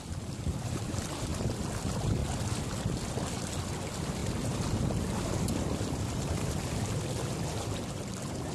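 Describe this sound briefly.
Wind buffeting the microphone on a sailboat under way: a low, uneven rush that swells and fades.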